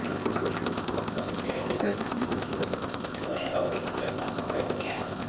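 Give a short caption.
Radial shockwave therapy handpiece firing pulses into the hamstring origin at the sit bone: a rapid, even train of sharp clicks over a steady machine hum, set to a pressure of about 1.5 to 2.5 bar and just turned up.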